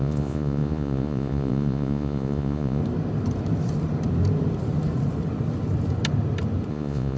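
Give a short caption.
Steady low rumble of road and engine noise inside a car being driven, with a few faint clicks here and there.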